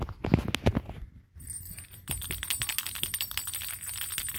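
Kittens' small play toys rattling and jingling as they are batted about: a rapid run of light clicks and chinks, with a thin high ringing joining in about one and a half seconds in.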